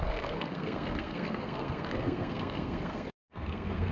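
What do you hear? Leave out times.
Steady rush of river water flowing past a wading angler.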